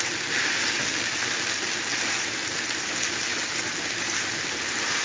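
Breaded country-fried steaks sizzling steadily in hot oil in a skillet.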